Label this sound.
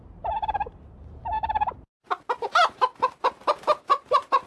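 dog and turkey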